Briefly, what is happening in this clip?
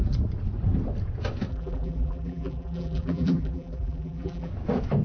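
Low steady rumble of a small fishing boat on the water, with scattered clicks and knocks.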